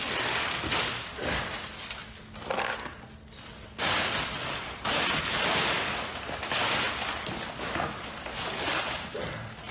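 Crumpled brown kraft packing paper rustling and crinkling as it is pulled out of a cardboard parts box, with a few louder crackling bursts about three and a half, five and a half and six and a half seconds in.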